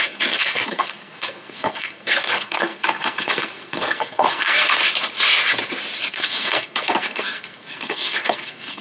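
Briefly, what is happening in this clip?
Cardstock being folded along score lines and creased flat by hand: irregular rustling and scraping of card, sliding and pressed against the table.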